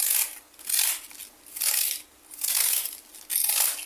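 Fresh cabbage being shredded by hand: a small blade is stroked down the cut face of a half head, and each stroke gives a crisp shearing scrape as the leaves are sliced into strands. Five strokes, a little under one a second.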